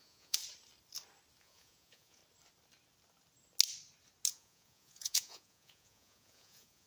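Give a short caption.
Small campfire of dry twigs and kindling crackling.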